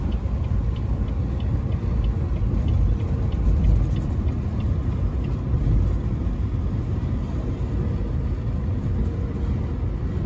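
Steady low road rumble inside a vehicle cruising at highway speed: engine, tyre and wind noise blended into one continuous drone.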